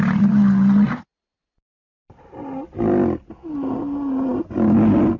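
Rhinoceros calling: one long, low, steady call of about a second and a half, then after a short pause four shorter calls, the third held for about a second.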